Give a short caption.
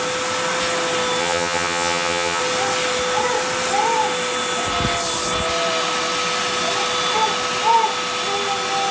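Hoover vacuum cleaner running steadily with a constant motor whine, cleaning up a test mess on a carpet through its hose and wand, with a few brief clicks and rattles of debris.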